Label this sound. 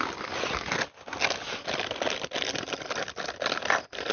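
plastic wrapper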